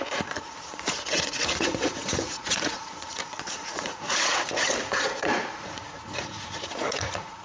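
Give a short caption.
Cardboard flashlight box being opened by hand and its clear plastic tray slid out: irregular rustling and scraping of card and plastic, with several sharp plastic clicks.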